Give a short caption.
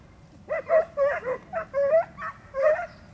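A pack of scent hounds giving tongue: rapid, overlapping yelping barks from several dogs.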